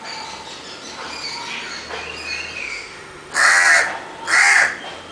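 Crow cawing three times, harsh calls about half a second each, the last the longest.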